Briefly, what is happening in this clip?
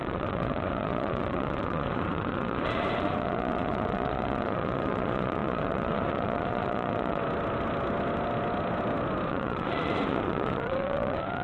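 FPV quadcopter's electric motors whining over a steady hiss.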